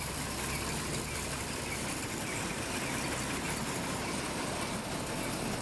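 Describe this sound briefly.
Claas Matador Gigant combine harvester running at a standstill, its six-cylinder diesel engine and threshing drum turning over with a steady, dense mechanical rattle and hum.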